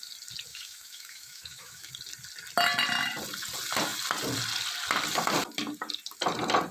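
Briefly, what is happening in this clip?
Hot oil sizzling in a steel kadai as green chillies fry, with a quieter stretch of spatula clinks and scrapes.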